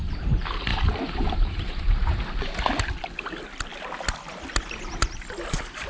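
A canoe being paddled: paddle strokes swishing through the water with drips, and a few sharp knocks, most of them in the second half, over a low rumble.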